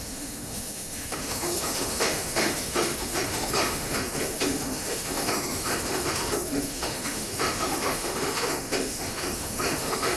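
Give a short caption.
Metal ladle scraping and clattering rapidly against a frying pan on a gas range, over a steady hiss of frying.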